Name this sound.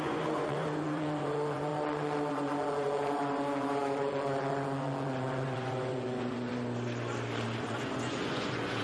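airplane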